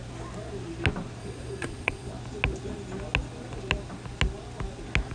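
A stylus tip tapping and clicking on a tablet's glass screen while digits are handwritten: about ten short, sharp clicks at irregular spacing, the loudest about a second in.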